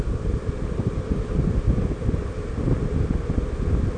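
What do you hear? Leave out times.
Steady wind buffeting on the microphone over the running of a Honda Gold Wing 1800 motorcycle's flat-six engine and tyres cruising at highway speed.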